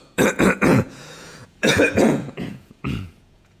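A man coughing and clearing his throat in repeated bouts: three quick coughs in the first second, a longer bout about two seconds in, and one more near the end.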